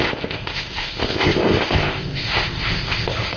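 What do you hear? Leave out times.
Light irregular clicks and taps from a fishing rod and reel being worked in a kayak, over a low steady hum.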